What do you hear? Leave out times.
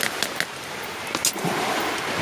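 Sea waves washing onto the shore in slow swells.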